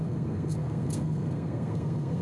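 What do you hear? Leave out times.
Steady cabin drone of an airliner at cruise: a loud, even low rumble of engine and airflow noise with a faint steady hum above it and a few faint ticks.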